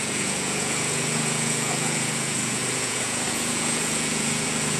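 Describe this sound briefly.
Steady low mechanical hum, like a motor or engine running, with a faint steady high-pitched whine above it.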